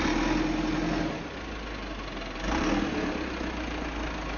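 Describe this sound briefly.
A 1997 JCB 217 backhoe loader's diesel engine running steadily at idle.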